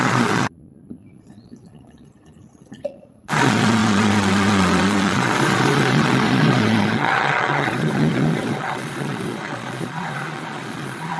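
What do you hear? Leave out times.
Countertop blender grinding fish bones with water into laksa stock.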